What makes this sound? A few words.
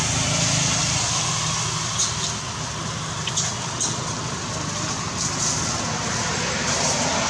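engine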